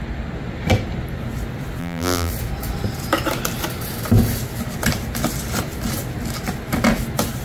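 About six sharp knocks and taps of containers being handled and set down on a work table while two-part resin is measured out before mixing, the loudest about four seconds in.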